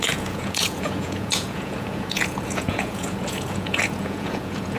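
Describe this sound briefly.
Close-miked eating: chewing mouthfuls of fried momo and chowmein noodles, with irregular sharp crunches and mouth clicks, over a faint steady low hum.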